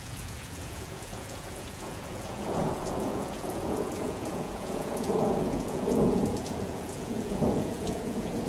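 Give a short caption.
Steady rain falling.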